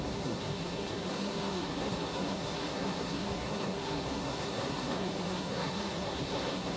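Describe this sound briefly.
Steady aircraft engine noise.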